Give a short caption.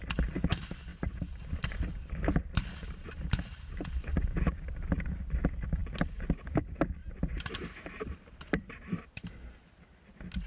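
Wind buffeting the camera microphone.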